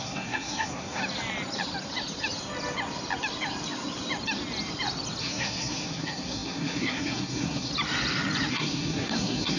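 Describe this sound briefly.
Many birds calling at once, faint.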